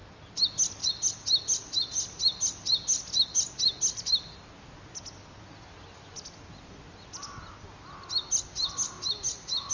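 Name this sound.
bird, stream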